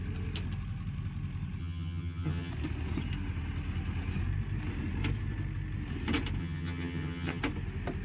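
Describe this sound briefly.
A flatbed tow truck's engine idling steadily throughout, with a few sharp knocks and clanks over it.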